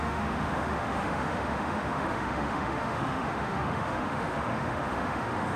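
Steady traffic noise from a busy multi-lane highway: an even wash of tyre and engine sound with no single vehicle standing out.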